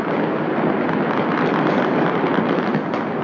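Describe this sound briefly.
Fireworks and firecrackers going off all over the city at once: a continuous dense crackle with many sharper bangs scattered through it, none letting up.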